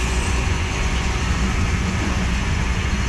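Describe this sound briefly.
Hyundai 220LC-9S hydraulic excavator's diesel engine running steadily under load.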